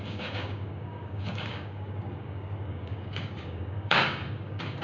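Kitchen things being handled while getting almonds ready for a garnish: a few short scrapes and rustles, and one sharp clack about four seconds in that is the loudest sound, over a steady low hum.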